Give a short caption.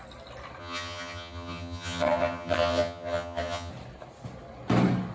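Water poured from a plastic bottle into a glass of buttermilk.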